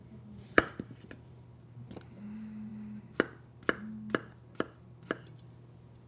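Kitchen knife chopping potato finely, with sharp separate strikes. The loudest comes about half a second in, and a steadier run follows at roughly two strikes a second, over a faint steady hum.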